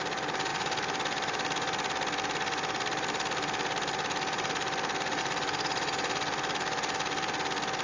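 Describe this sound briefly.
A small motor running with a steady mechanical whirr and a constant hum tone, even and unchanging throughout.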